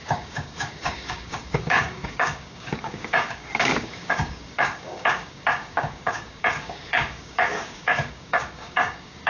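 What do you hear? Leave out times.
Chef's knife chopping garlic on an end-grain wooden cutting board: a few scattered knocks.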